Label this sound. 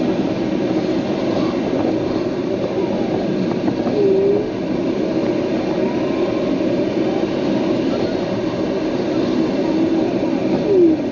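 glider wind noise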